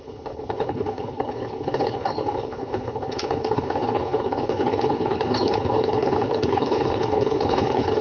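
Hand-cranked Hexagon sewing machine winding a bobbin. The crank gearing and handwheel turn with a dense, even mechanical rattle, picking up speed over the first couple of seconds. The bobbin winder is driven off the handwheel with the stop motion disengaged, so the needle is not running.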